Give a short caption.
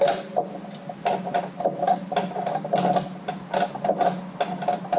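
Hydraulic floor jack being pumped.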